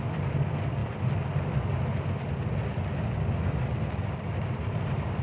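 Steady low drone of a truck's engine and cab, with road noise from driving on a wet highway in the rain.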